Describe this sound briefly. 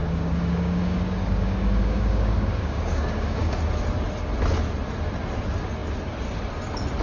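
Cabin noise inside a moving Scania N250UD double-decker bus: a steady low engine drone and road noise.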